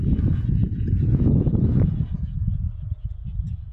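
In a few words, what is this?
wind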